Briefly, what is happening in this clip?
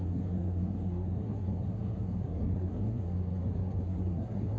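Steady low drone of a 2023 Scania R500's diesel engine and tyres, heard from inside the cab while driving in traffic.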